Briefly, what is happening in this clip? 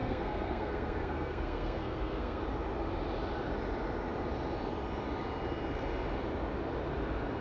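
Airliner engines running loud and steady.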